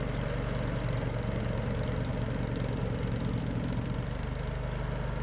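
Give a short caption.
Vermeer SC252 stump grinder's engine running steadily at constant speed, with its low hum swelling slightly a few times.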